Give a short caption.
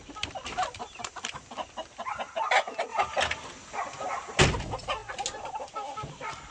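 Chickens clucking, over scattered clicks and scuffs.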